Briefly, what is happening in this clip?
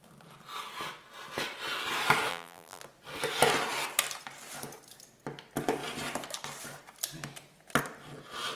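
Rotary cutter run along an acrylic quilting ruler, slicing through the quilted fabric layers to trim the edge: a series of rough scraping strokes, with a few sharp clicks and knocks between them.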